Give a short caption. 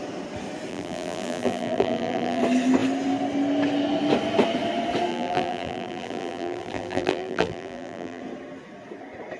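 Meitetsu electric train running on the Nagoya Main Line.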